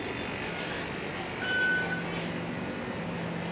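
Steady background din of a convenience store's interior, with a short high beep about two seconds in.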